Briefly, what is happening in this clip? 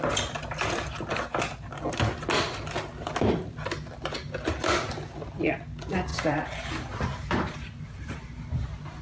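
Hands handling unboxing packaging: cardboard box and plastic pieces being picked up and set down on a tabletop, giving a string of irregular sharp taps and clicks with rustling between them.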